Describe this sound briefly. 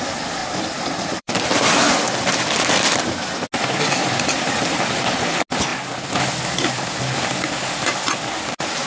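Vegetables and pancit canton noodles sizzling in a wok, broken by several abrupt cuts.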